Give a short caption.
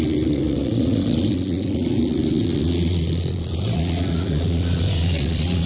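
A group of motorcycles riding past, their engines running with a steady low drone.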